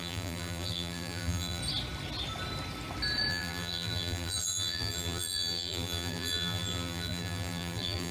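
Wind chimes ringing softly, several clear metallic tones struck together about halfway through and lingering, with a bird chirping now and then.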